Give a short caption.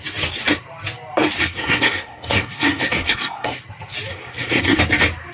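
Ulekan pestle crushing and grinding a spice paste of shallots, garlic and chillies in a small cobek mortar. Irregular scraping rubs with frequent sharp knocks of the pestle on the mortar, worked slowly.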